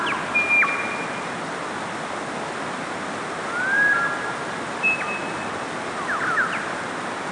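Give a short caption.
Mountain stream rushing steadily over rocks in small cascades, with frequent short chirps and quick whistled pitch sweeps over it.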